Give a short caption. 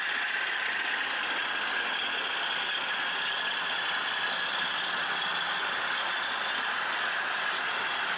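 Model railway layout running: a steady whirr of small electric motors and gears, its pitch drifting slowly up and down.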